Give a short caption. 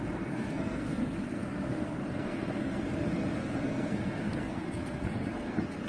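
Pickup truck running and rolling slowly over farm ground, heard from inside the cab: a steady low engine-and-tyre noise.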